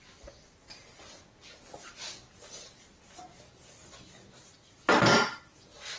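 Soft brush strokes of gold-leaf adhesive on a painted wall, then a single short, loud knock about five seconds in and a fainter one near the end.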